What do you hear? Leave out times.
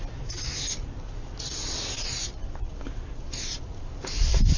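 Aerosol spray-paint can hissing in repeated bursts of varying length, short and long sprays broken by brief pauses. A few dull low thumps come in between.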